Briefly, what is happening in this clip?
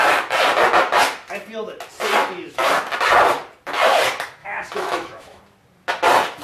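Duct tape being pulled off the roll in repeated ripping strokes as it is wound round and round, with a few short pauses.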